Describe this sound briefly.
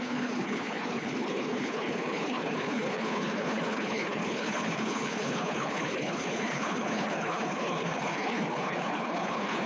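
Madrid Metro trains running past an underground platform.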